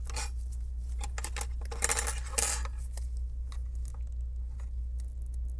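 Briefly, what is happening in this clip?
Steel tweezers and a pry tool clicking and scraping against an iPhone 7's metal frame and battery as the battery is levered loose from its stuck adhesive, over a steady low hum.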